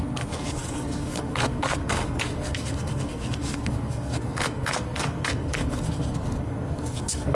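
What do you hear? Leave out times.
A tarot deck being shuffled by hand: a long run of irregular crisp flicks and taps as the cards slip against each other.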